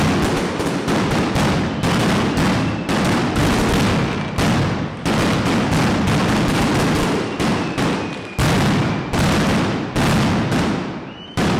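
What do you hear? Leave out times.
Mascletà: strings of masclet firecrackers detonating in a dense, continuous barrage of loud bangs, broken by a few short lulls. A few faint falling whistles sound through it.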